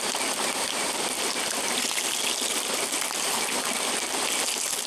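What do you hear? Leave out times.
Bacon sizzling and spitting in a pan over a wood fire, a dense hiss full of sharp pops.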